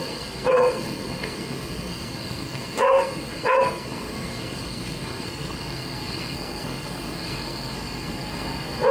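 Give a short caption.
A dog barking single barks, about nine in all, at irregular gaps and sometimes two in quick succession. Under them is the steady high chirring of insects.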